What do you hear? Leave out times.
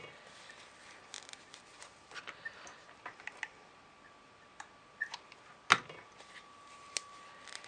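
Scattered small clicks and rustles of a hot glue gun and a foam-and-fabric hat brim being handled while fabric is glued down.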